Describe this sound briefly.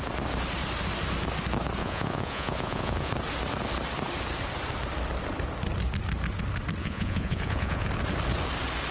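Fireworks display: a dense, continuous crackling and popping of aerial shells and ground fountains going off together.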